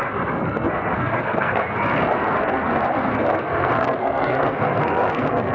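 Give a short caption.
Jet noise from an F/A-18 Hornet's twin General Electric F404 engines as it flies a display: a loud, steady rush.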